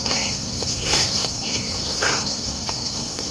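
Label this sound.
insects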